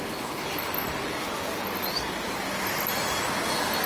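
Steady city street noise: a low, even rumble of traffic.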